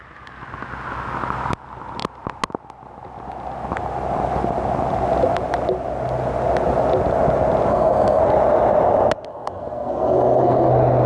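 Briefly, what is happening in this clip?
Steady heavy rain hiss mixed with car tyres swishing along the wet road.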